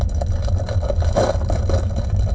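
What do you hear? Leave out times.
Plastic packaging crinkling and rustling in the hands, with bagged diamond-painting drills rattling, in a few short bursts over a steady low hum.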